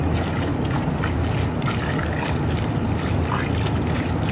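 Liquid waste decomposer poured in a thin stream from a plastic bottle into a concrete tank of dung slurry. The pouring sits over a steady low rumble.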